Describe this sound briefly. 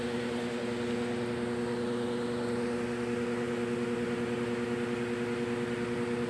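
A steady hum from a small electric motor, holding several unchanging tones.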